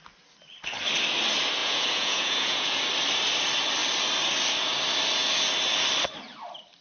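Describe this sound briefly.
Bosch Aquatak 125 electric pressure washer running with its trigger held, spraying snow foam through a foam cannon lance.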